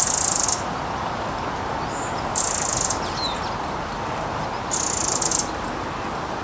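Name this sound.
songbird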